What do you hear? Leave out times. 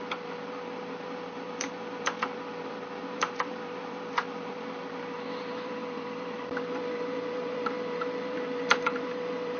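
Keys pressed one at a time on a Rizum Z15 mechanical keyboard with clicky blue switches.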